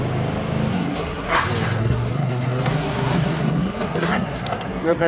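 A motor vehicle's engine running close by: a low, steady hum that fades out about four seconds in.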